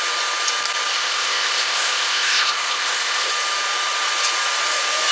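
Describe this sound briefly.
Welding torch hissing steadily while a bead is run with filler rod, with a few short chirps and crackles over the hiss.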